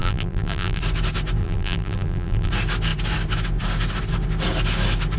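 Hydraulic breaker on a 0.1-class mini excavator, knocking and scraping broken concrete in a steel truck bed in fast motion. It makes a rapid clatter of irregular knocks and grinding over the steady drone of the excavator's engine.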